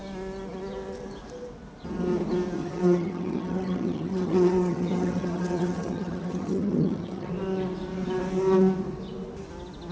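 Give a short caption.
Bumblebees, taken by the owner for tree bumblebees (Bombus hypnorum), buzzing inside their nest in a woven-stick hive.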